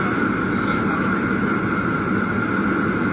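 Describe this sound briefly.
Steady jet-airliner cabin noise heard at a window seat: engine drone and rushing air, with a steady high whine above it, from a Boeing 737-type airliner on descent.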